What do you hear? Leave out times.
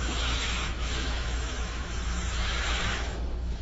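A paper towel soaked in oil-based wood stain rubbing in strokes over a buffet top.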